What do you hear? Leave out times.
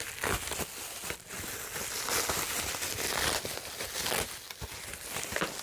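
Plastic bubble-wrap packaging being handled and pulled open, crinkling and rustling continuously, with several sharper crackles.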